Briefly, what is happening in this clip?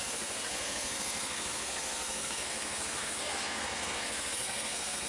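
Sawmill band saw cutting lengthwise through a dry, long-felled log: a steady, loud noise of the blade running through the wood, with the mill's motor running underneath.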